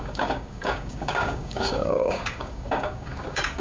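A steel camshaft being pushed and twisted through the cam bearings of a small-block Chevy 350 block: faint, irregular light metallic clicks and clinks as it works its way in.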